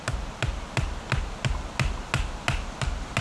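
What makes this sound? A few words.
tapping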